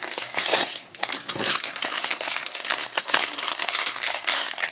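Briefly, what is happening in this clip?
Silver foil blind-box bag crinkling and crackling as hands crumple and squeeze it, with irregular crackles throughout.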